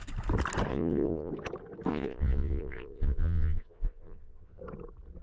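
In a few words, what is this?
water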